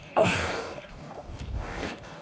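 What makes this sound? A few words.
boat engine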